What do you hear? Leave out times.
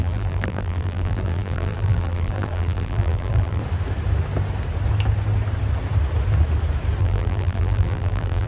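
Steady rain falling.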